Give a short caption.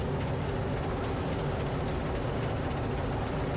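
Massey Ferguson 86 combine harvester running steadily while cutting and threshing triticale: engine and threshing machinery heard from the operator's seat.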